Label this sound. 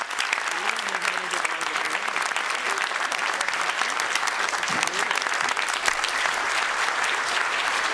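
applause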